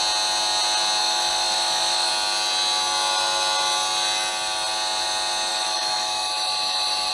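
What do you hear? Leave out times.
Esmog Spion 5G EMF meter's built-in speaker giving a steady electric buzz made of many fixed tones, strongest high up: the meter's audio rendering of the electric field picked up at the mesh-shielded monitor.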